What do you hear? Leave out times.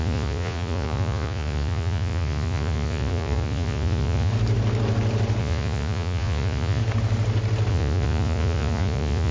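Steady rain falling on foliage, with a steady low mechanical hum like a motor running underneath.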